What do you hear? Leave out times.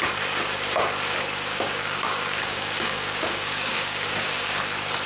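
Sliced vegetables sizzling in a frying pan as they are stirred, with the spatula clicking and scraping against the pan now and then.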